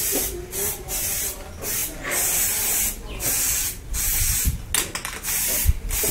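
Aerosol spray can of quick-drying automotive paint hissing in a string of short bursts with brief pauses between them.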